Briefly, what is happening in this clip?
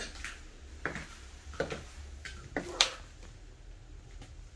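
A handful of faint, scattered clicks and knocks over a steady low hum: footsteps and handling noise from a phone camera carried from room to room.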